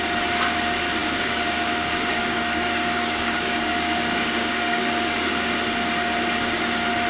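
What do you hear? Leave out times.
Eibos filament dryer running at full power, 70 °C: its fan blows steadily with a thin whine while the heater stays on the whole time.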